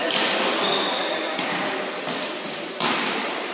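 Echoing volleyball-hall noise: indistinct players' voices and balls bouncing and being hit, with one sharp ball strike about three seconds in.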